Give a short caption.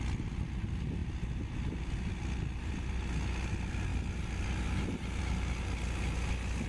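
John Deere 2850 tractor's six-cylinder diesel engine running steadily while pulling an offset disc harrow through a field. Its pitch and loudness change abruptly several times.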